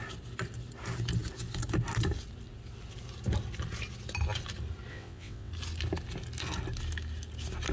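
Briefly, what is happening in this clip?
Raw chicken feet being handled in a metal colander, knocking and clinking against the metal in irregular clicks.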